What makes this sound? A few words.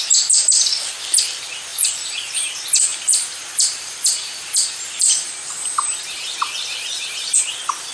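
chipmunk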